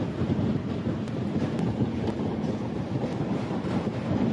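Heavy hail coming down thick and fast: a dense, steady low rumble with faint ticks of single stones striking.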